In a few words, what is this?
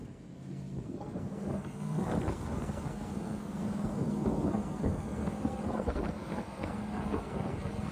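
vehicle engine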